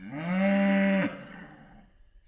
Sound effects > Animals
Restless Cattle Mooing
Some Angus cows and bulls in a mooing frenzy on family farm in the Ozarks, frantic because they were temporarily split up. Recorded maybe 20-30 meters away from the herd with Clippy EM272s into a Zoom H1n. Some light de-noise processing applied, but more is needed if you want to completely isolate the moos from the birds and frogs in the background.
animal, rural, moo, herd, field-recording, barn, nature, zoom, pasture, bird, missouri, mooing, country, cattle, ox, cow, em272, countryside, field, izotope, grazing, steer, cows, farm, ozark, bull, frog, h1n